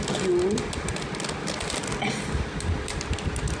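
A plastic 3×3 Rubik's cube being twisted by hand through an algorithm: a quick, irregular run of light clicks and clacks as its layers turn.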